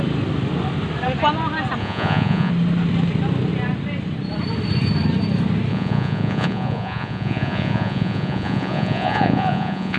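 Busy street noise: a motor vehicle engine running close by, a steady low rumble, with people talking in the background.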